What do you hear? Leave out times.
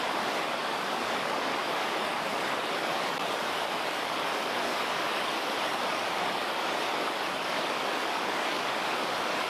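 Creek water cascading over boulders in small waterfalls, a steady rush of white water.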